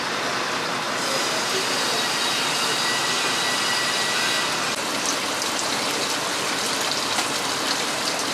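Water running from pipework into standing water: a steady rushing hiss with a few faint ticks in the second half.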